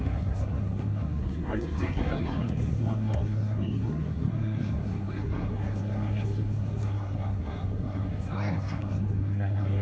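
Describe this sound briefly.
Crowd chatter from several people talking, over the steady low hum of an idling car engine.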